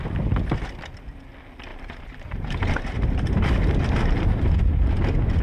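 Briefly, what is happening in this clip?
Mountain bike ridden fast down a dirt trail, heard from a helmet-mounted microphone: steady wind buffeting with the tyres rumbling and crunching over dirt and stones, and many small knocks and rattles.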